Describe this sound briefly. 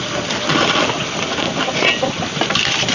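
Wood fire crackling and popping, with a few louder metal knocks as a cast pot is set down on the iron trivet over the flames.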